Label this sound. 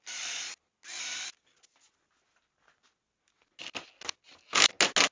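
drill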